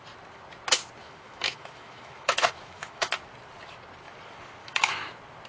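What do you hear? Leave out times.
Thin laser-cut 3 mm MDF pieces clicking and knocking against each other as they are handled and pressed into the slots of a wooden model car body.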